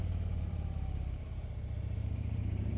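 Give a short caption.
Touring motorcycle's engine running under way, heard from the rider's seat.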